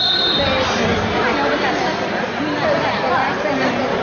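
Spectators shouting and calling out in a large gym hall, with a brief shrill whistle blast right at the start, the kind a wrestling referee blows to stop the action.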